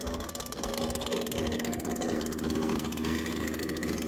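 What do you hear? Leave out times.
Small two-stroke petrol engine of a 1/5-scale RC buggy running.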